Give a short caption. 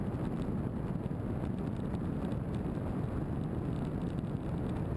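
Loud, steady wind rush on the microphone from riding a bicycle fast downhill.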